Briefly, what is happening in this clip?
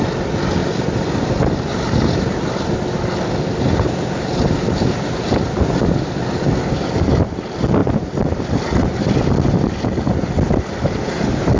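Passenger train running fast, heard from an open coach window: a steady din of wheels clattering over the rails.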